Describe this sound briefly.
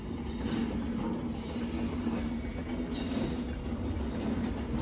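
Avanti West Coast Class 390 Pendolino electric train passing close by through the station pointwork, its wheels squealing and clicking over the rails.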